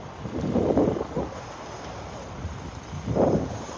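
Wind buffeting the on-board microphone in two gusts, about a second in and again near the end, as the Slingshot reverse-bungee capsule swings and bounces on its cords.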